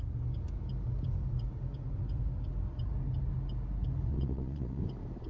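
Car in motion, heard from inside the cabin: a steady low engine and road rumble. Faint regular ticks come about three to four times a second.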